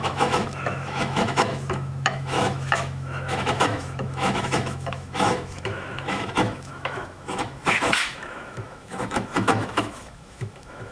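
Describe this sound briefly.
Wide bench chisel paring the rounded edges of a wooden tenon by hand: a run of short, irregular scraping strokes as shavings come off the wood.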